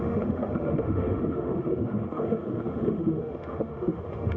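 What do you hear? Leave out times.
Underwater ambience: a steady rushing, gurgling water noise with a few sharp clicks.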